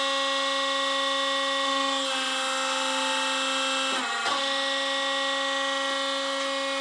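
A tractor-driven rotary harrow running, giving a steady, high-pitched mechanical whine. Its pitch dips briefly and recovers about halfway through.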